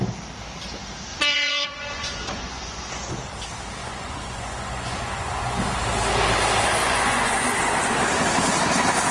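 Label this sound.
passenger train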